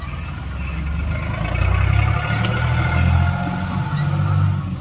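A low engine-like drone that swells about two seconds in and eases off near the end.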